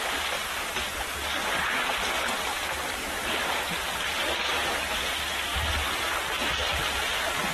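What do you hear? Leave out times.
African elephants wallowing in mud at a waterhole: faint, scattered splashes and sloshing of mud and water over a steady outdoor hiss, with a few soft low thumps.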